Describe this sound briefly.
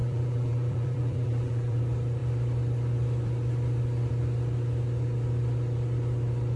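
Clothes dryer running: a steady low hum from its motor and blower, with a constant rushing noise over it.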